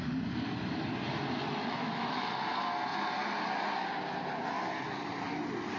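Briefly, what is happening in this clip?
A pack of dirt-track race cars racing around the oval with engines at high revs.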